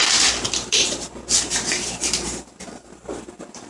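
Plastic food packaging rustling as it is handled and set down on a counter: a string of short rustles, busiest in the first couple of seconds, then fading out.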